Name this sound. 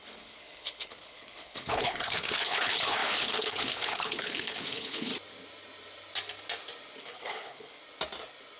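shredder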